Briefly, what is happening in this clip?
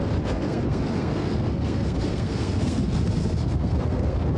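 Wind buffeting the microphone: a loud, steady rumbling rush with no clear engine or rotor beat standing out.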